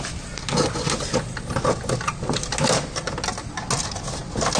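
Scattered light clicks and taps from hands handling the plastic parts and wiring of a split AC indoor unit, with the sharpest knock about two and a half seconds in.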